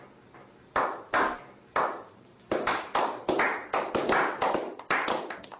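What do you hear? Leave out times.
A small group's slow clap.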